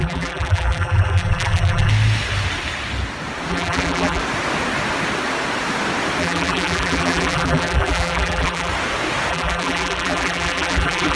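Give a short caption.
A river in spate: fast, churning floodwater rushing steadily, with wind buffeting the microphone.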